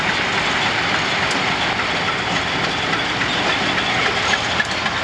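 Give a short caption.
Freight train rolling by: a steady rumble and hiss of wheels on rails.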